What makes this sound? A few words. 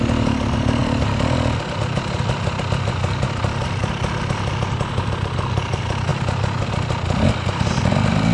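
vehicle engine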